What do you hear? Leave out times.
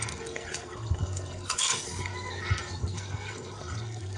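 Metal spoon stirring in an aluminium pot of simmering soup.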